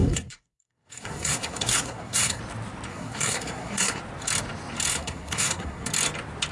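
Ratchet wrench clicking in short, irregular strokes, about two clicks a second, as a rear brake caliper bracket bolt is run down.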